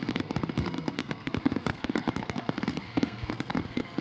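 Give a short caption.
Fireworks going off in a rapid, continuous string of pops and bangs.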